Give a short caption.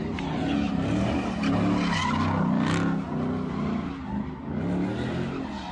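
Car engine revving hard with tyres squealing and skidding as the car spins.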